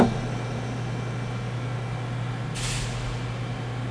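Steady low hum from the centrifuge gondola's audio feed, with one sharp click just after the start and a short hiss about three seconds in.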